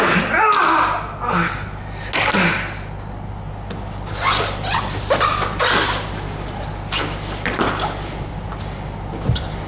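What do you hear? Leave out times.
Two grapplers working on a foam mat: bodies thumping and scuffing on the mat, with short vocal grunts and breaths from the fighters in several bursts.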